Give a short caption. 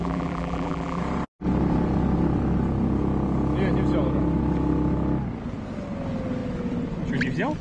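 Small Suzuki outboard motor running flat out at a steady high pitch, pushing the boat at speed.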